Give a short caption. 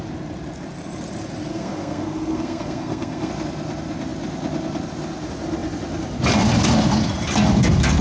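Autocar front-loader garbage truck with a Heil Durapack Python body running, its engine and hydraulics droning steadily as it works a dumpster.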